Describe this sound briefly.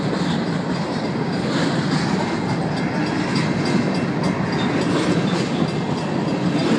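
Covered hopper cars of a freight train rolling past close by, a steady run of wheel clatter with clicks over the rail joints. The grade crossing's mechanical bells ring along with it.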